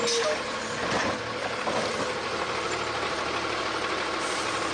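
Automated side-loader garbage truck running as its side arm lifts a trash cart: engine and hydraulics working, a loud, steady noise.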